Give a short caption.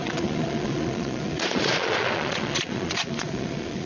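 Lee Enfield No.1 Mk III SMLE bolt-action rifle firing .303 British.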